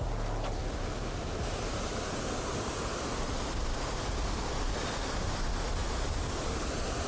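Steady rushing noise of water spilling over a dam, with an uneven low rumble that swells a little around the middle.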